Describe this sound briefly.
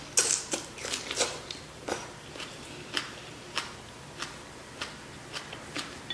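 A person eating ramen noodles and bok choy.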